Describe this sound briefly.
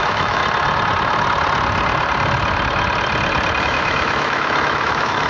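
Nuffield tractor engine running steadily at low revs.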